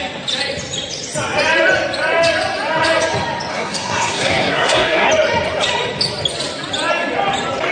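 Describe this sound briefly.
Live basketball game sound in a large hall: a basketball bouncing on a hardwood court amid players' and bench voices calling out.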